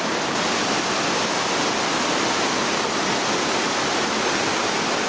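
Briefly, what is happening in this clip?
Large waterfall cascading into a pool: a steady, unbroken rush of falling water.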